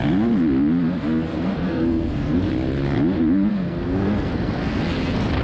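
Motocross bike engine racing, its pitch rising and falling again and again as the throttle is opened and closed.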